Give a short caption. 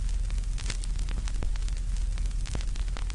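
Radio static.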